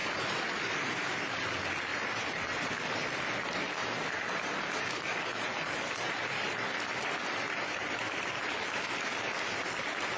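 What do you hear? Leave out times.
Steady applause: many people clapping continuously.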